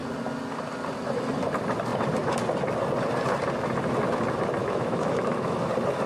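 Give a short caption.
Volvo EC250E crawler excavator running with a steady engine drone.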